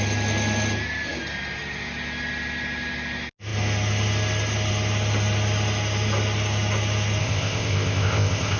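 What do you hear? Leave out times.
Flatbed tow truck's engine running steadily, in several short clips that cut off abruptly.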